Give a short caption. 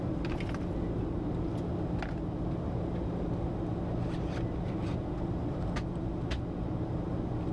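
Steady cabin drone of a Boeing 737-800 in flight, heard from a window seat beside the wing: its CFM56-7B turbofans and the rush of air, with a steady low hum. Now and then there are light rattling clicks.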